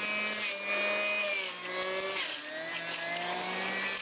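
Electric centrifugal juicer's motor running with a steady whine, its pitch sagging briefly near the middle and climbing back.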